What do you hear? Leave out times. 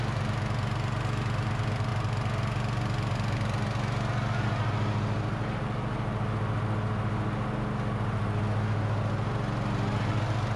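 Toro LX460 lawn tractor's 20 hp Kohler Courage engine running steadily as the tractor is driven forward and back on a test run after the crankshaft double-stack pulley swap.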